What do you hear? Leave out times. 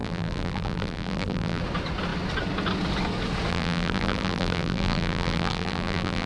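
Nissan Patrol 4x4 engine running steadily while driving slowly off-road, heard from inside the cabin.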